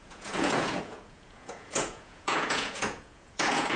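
Plastic clatter of Lego bricks being pulled apart by hand and dropped onto piles of loose bricks: several sharp rattling clatters in a row, the loudest near the end.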